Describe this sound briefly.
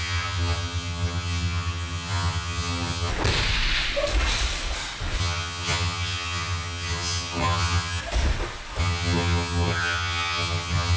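Bodies thrown onto padded gym mats during grappling throw practice.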